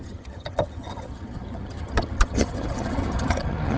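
Small metal clicks and ticks of a screwdriver and loose steel screws as the diaphragm cover screws of a motorcycle carburettor are taken out, about half a dozen scattered clicks. Under them a rushing noise builds from about halfway through and is loudest near the end.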